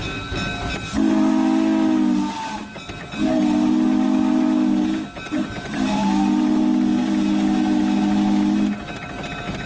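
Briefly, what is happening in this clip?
Shay geared steam locomotive's steam whistle blown in three long blasts, the last the longest, over the steady hiss and running of the engine.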